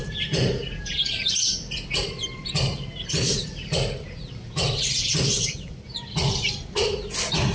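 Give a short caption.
Young chickens feeding on scattered soil on a concrete floor: irregular sharp taps and clicks of beaks pecking the ground, with high chirping peeps between them.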